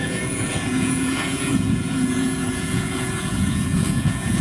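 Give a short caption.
John Deere 8600i self-propelled forage harvester running under load, chopping grass and blowing it into a forage wagon running alongside.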